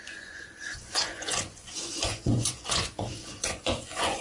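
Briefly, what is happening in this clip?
Hands kneading a stiff flour dough in a plastic bowl, faint and irregular.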